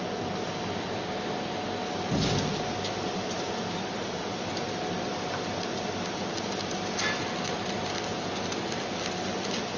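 Gas stove burner hissing steadily under a saucepan of milk tea at a rolling boil, with small clicks and ticks of bubbling in the second half. A faint steady tone runs under it, and a single loud thump comes about two and a half seconds in.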